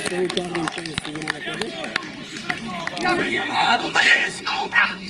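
Footballers' voices shouting and calling to each other on the pitch, loudest in the second half. There are a few sharp knocks in the first couple of seconds.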